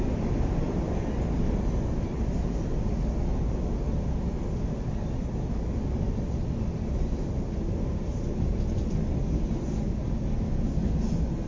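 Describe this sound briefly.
Rio de Janeiro metro train running between stations, a steady low-pitched running noise of wheels on rail and traction motors heard from inside the passenger car.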